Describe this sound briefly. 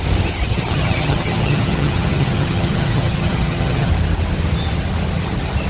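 Wind blowing through trees as a steady rushing noise over a low rumble, with a few faint bird chirps scattered through.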